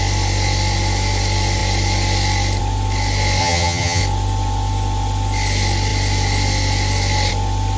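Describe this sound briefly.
Bench grinder fitted with a wire wheel, running steadily with a constant motor hum while a dirty braided earth strap is held against the spinning wire brush to scrub it clean. The scratchy brushing sound shifts a few times as the strap is moved against the wheel.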